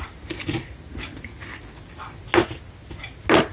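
Mostly quiet, with a few faint short clicks and rubs of a small steel flywheel key being turned between the fingers on a cloth; the clearest clicks come about two and a half and three and a half seconds in.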